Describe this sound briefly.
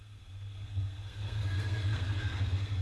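Diesel locomotive passing close by.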